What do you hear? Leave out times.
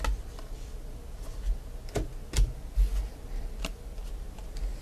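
Football trading cards being flipped through by hand in a stack: irregular soft clicks and slaps of card on card as each one is slid off the pile.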